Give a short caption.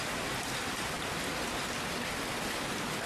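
Heavy rain falling steadily: an even hiss with frequent sharper drop impacts scattered through it.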